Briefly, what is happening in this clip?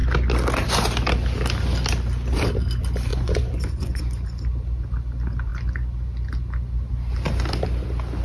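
A cat crunching and chewing dry treats from a plate.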